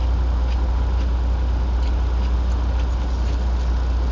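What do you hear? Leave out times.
Steady low rumble of an idling truck engine heard inside the cab, with a few faint clicks.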